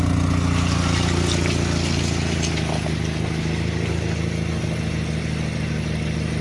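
Off-road SUV engine idling steadily close by, with a few faint clicks over it.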